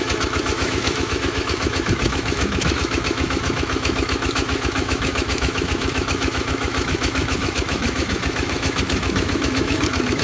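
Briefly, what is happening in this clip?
Two-wheel walking tractor's single-cylinder diesel engine running steadily under load while it pulls a plough, with a fast, even chugging that does not let up.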